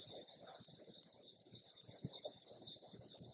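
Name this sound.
insect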